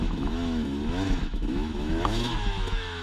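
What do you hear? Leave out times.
Dirt bike engine revving up and down over and over as it climbs rocky ledges.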